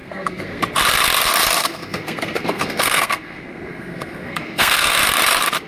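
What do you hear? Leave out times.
Workshop tool noise on gearbox parts.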